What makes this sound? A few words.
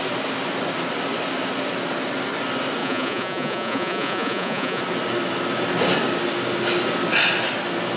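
dishwasher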